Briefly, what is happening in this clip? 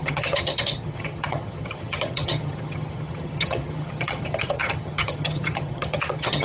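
Typing on a Commodore 128's keyboard: runs of quick key clicks with short pauses between them, over a faint low steady hum.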